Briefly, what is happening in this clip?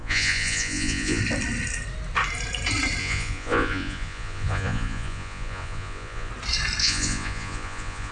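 Combro, balls of grated cassava, frying in hot oil in a wok: a steady sizzling and bubbling, with scattered sharp pops and spatters as more balls are dropped into the oil.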